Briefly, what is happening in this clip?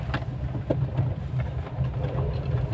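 Car running at low speed, heard from inside the cabin: a steady low engine and road rumble with a few faint clicks.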